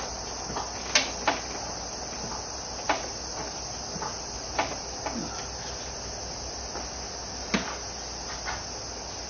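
Steady high-pitched hiss of background ambience, broken by a handful of short sharp clicks and knocks; the loudest click comes about half a second in.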